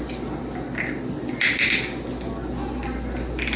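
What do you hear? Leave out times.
Hard crab leg shell being cracked open: a few sharp cracks and snaps.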